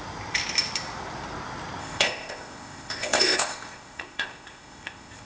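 Steel head bolts clinking against each other and against the cylinder head of a Cummins 8.3 L diesel as they are handled and set into their bolt holes: a handful of sharp metallic clinks, with a cluster about three seconds in and lighter ticks after.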